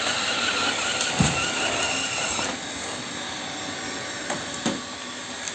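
360 S9 robot vacuum-mop running across a laminate floor, a steady motor and brush whir with faint steady tones, as it vacuums and wet-mops. A soft low thump comes about one and a half seconds in, and the whir drops a little from about three seconds in.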